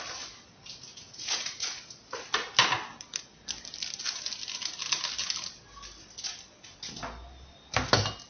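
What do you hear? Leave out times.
Clicks and knocks of seasoning bottles and spice jars being opened, capped and set down on a counter beside a pan, with a few brief rustling hisses as seasoning is shaken in.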